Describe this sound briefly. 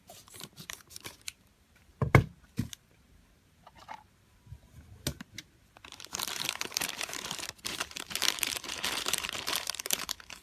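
Thin clear plastic bag crinkling and rustling as a small plastic figure is worked out of it by hand, in two long stretches with a quieter gap between.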